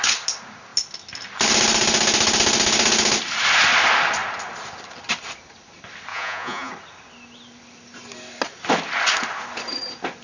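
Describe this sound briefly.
M16 rifle firing 5.56 mm rounds on full automatic.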